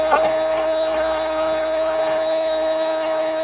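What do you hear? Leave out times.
A football commentator's long, held shout of 'gol' on one high, steady note.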